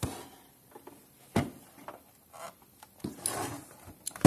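Hard plastic router case handled and moved on a tabletop: a few scattered knocks and clicks with some light rubbing, and a sharper knock near the end.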